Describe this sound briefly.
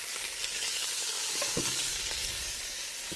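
Pieces of raw beef shank searing in hot butter lard in a cast-iron Dutch oven.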